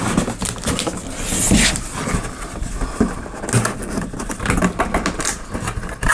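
Cardboard box being handled and stood upright on a table: irregular scraping, rustling and light clicks, with a louder bump about two seconds in and another near the end.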